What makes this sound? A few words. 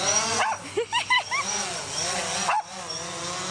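dog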